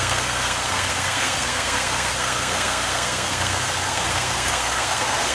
ambiente day rain loud vehicle
Rain ambience with a vehicle in background that is driving away
ambience, atmosphere, atmospheric, background-sound, day, far-away, field-recording, rain, soundscape, summer, summer-time